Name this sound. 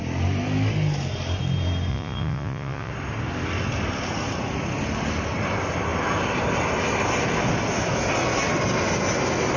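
jet airliner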